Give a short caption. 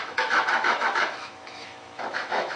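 Hands rubbing and scraping at a wooden frame and a fiberglass mold in bursts of quick scratchy strokes, with pauses between them.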